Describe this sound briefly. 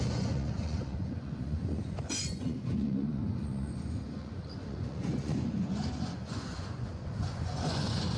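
Double-stack intermodal well cars rolling past close by: a loud, steady rumble and clatter of steel wheels on rail.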